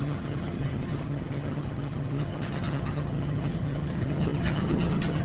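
Empty intermodal well cars of a freight train rolling past, a steady rumble of wheels on rail with a few sharp clicks, growing a little louder in the second half.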